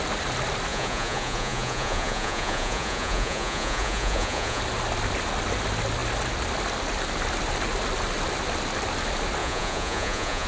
Montluel, Cours Condé, La Sereine
Montluel, France, July 2011